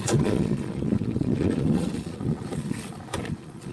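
A wiring harness and its plastic clip being worked onto a bracket by a gloved hand: low rubbing and rustling, with a sharp click near the start and another about three seconds in.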